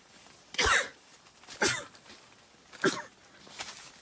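A person coughing three times, about a second apart, the first cough the loudest.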